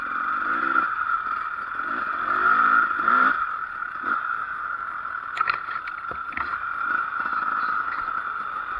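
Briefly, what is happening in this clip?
Enduro motorcycle engine heard from a camera mounted on the moving bike, revving up and down along a rough trail, with a few sharp knocks from the bike over the ground.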